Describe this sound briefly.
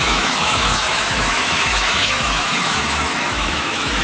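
Propane torch burning with a steady hiss, preheating a cast iron semi-truck brake drum so it can be welded with nickel-iron rod.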